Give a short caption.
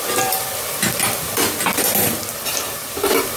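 Small onions sizzling as they fry in oil in a pressure cooker, with a spoon scraping and knocking against the pan several times as cumin and fenugreek seeds are stirred in.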